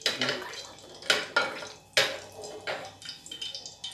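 A cloth rubbed across a flat tawa griddle heating on a gas burner: about five short scraping swipes, with a light clatter of the pan.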